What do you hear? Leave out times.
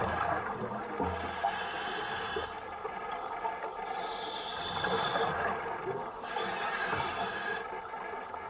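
Underwater recording of a scuba diver breathing through a regulator.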